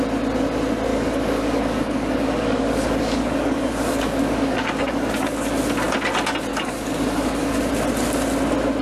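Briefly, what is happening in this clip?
Hydraulic excavator's diesel engine running steadily as the arm and bucket work a pile of dirt and snow.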